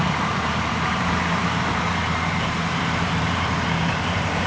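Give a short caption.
Kominato Railway KiHa 200 diesel railcar's engine running with a steady low hum.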